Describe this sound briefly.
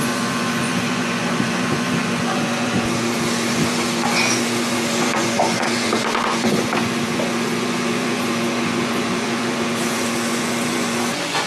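Workshop ambience: a steady hum runs under scattered clicks and taps from handling a tape measure and metal ruler while marking out a pine board.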